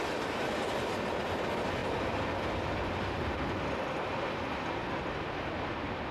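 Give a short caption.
Mixed freight train of covered hoppers, boxcars and tank cars rolling past close by, its steel wheels clicking over the rail joints.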